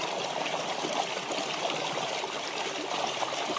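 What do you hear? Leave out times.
Shallow rocky stream flowing and rippling over stones: a steady babble of running water.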